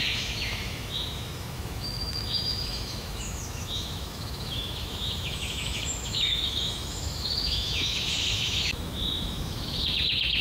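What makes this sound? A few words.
songbird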